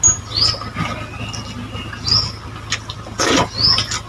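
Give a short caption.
Wet eating sounds of hands working water-soaked rice in steel bowls.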